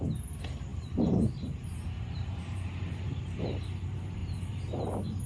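Background ambience: a steady low hum with faint bird chirps and a few soft handling noises. A sharp click comes at the very start.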